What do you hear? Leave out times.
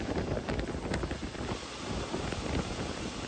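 Class 810 two-axle railbus running along the line, heard from on board: wind buffeting the microphone over the rumble of the ride, with many short clicks and knocks from the wheels on the track.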